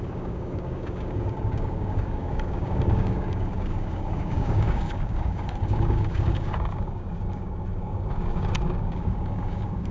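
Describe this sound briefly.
Pickup truck driving along a dirt road: steady engine drone with road noise, a few light clicks and knocks over it.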